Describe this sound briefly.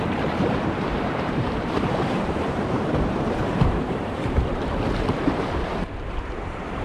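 Steady rush of whitewater from moving river water, with wind noise on the microphone.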